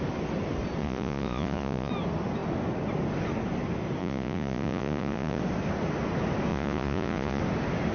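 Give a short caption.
Ocean surf washing onto a beach, with wind buffeting the microphone.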